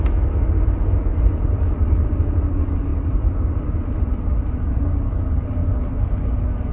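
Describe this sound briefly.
A 1993 Mercedes W124 220CE coupe driving, with its 2.2-litre four-cylinder engine and a steady low road rumble.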